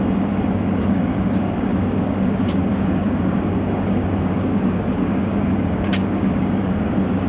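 Steady low background hum with a few faint, light clicks spread through it, from modelling clay being pressed onto a small clear plastic ball by hand.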